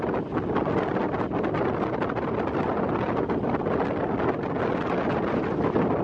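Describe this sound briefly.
Rushing wind buffeting the microphone at the open door of a moving passenger train, over the train's running noise.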